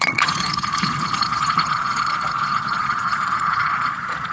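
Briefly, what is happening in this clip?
Thin lake ice under a kayak: two sharp cracks.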